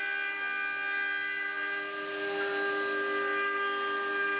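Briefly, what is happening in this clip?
Multi-spindle 4-axis CNC router carving wooden furniture legs on rotary axes: the spindles whine at a steady high pitch over the hiss of the bits cutting wood.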